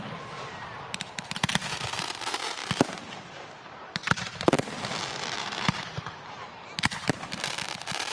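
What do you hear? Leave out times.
Aerial fireworks display: a dense barrage of shell bursts, sharp bangs at irregular intervals over continuous crackling.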